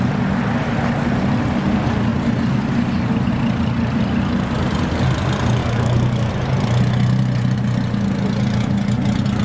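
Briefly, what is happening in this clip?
Dodge Viper 8.4-litre V10 engines idling with a steady low rumble.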